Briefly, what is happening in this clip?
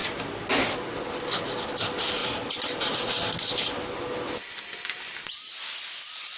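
Angle grinder grinding the steel edge of a camping-axe head.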